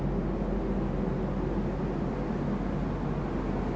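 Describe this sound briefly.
Steady low drone of the New Taima passenger ferry's engines and machinery, an even rushing noise over a constant low hum.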